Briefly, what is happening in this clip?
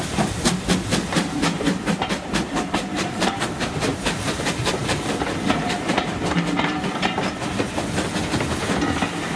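GWR 4575 class small prairie tank engine 5572, running as L150, starting its train away.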